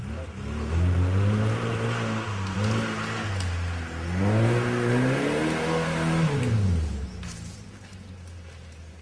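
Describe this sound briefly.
Lada Niva's engine revving in two surges under load as it climbs off-road, its pitch rising and falling.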